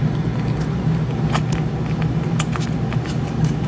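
Gray squirrel chewing a warmed blueberry, a scatter of small wet mouth clicks, over a steady low hum.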